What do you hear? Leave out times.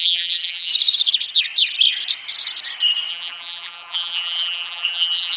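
Songbirds chirping and trilling in quick, repeated bursts.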